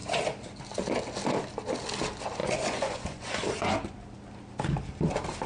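Cardboard shipping box being handled and opened by hand: a string of short rustles, scrapes and taps of cardboard, with one sharper knock about three and a half seconds in.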